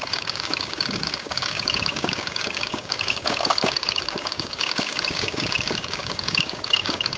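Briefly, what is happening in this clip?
A motor vehicle driving over brick cobblestone paving: its engine runs throughout, mixed with a continuous rattle and many small knocks from the rough stones.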